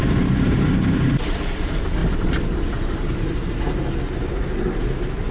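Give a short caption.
A sailing yacht's inboard engine running with a low rumble and a faint whine, slowing as the boat comes alongside.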